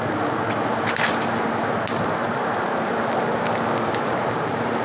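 Open brushwood campfire burning with a steady rush and scattered crackling, with two sharp pops, one about a second in and another about two seconds in.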